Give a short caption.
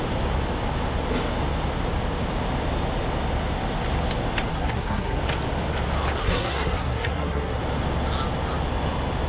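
A large engine running steadily at idle, a deep even rumble.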